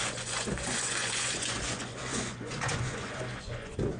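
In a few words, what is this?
plastic wrapper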